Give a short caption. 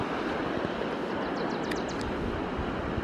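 Steady rushing roar of ocean surf breaking on the rocks below a headland.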